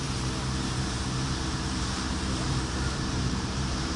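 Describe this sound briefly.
Evinrude 115 hp outboard motor running steadily at about half throttle under way, with wind and water noise.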